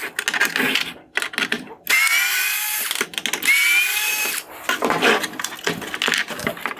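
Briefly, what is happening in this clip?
Small cordless electric screwdriver backing out T20 Torx screws from a plastic headlight housing.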